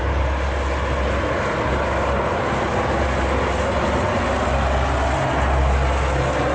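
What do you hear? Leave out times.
Lockheed C-130 Hercules's four turboprop engines and propellers running at high power during the take-off roll.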